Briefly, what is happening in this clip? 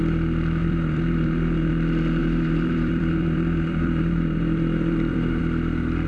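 Stage 1 Predator 212 single-cylinder four-stroke engine on a Mudskipper Twister mud motor, running loud and steady as it drives the boat along, with only slight wavers in speed.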